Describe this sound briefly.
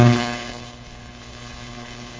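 Steady electrical mains hum in the sound system.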